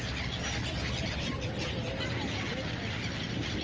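A flock of gulls calling: many short, scattered calls over a steady low background noise.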